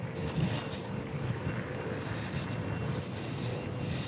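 Fat-tire electric bike riding on a dirt path under pedal assist: wind on the microphone and tyre rumble, with a faint steady whine from its 500 W motor.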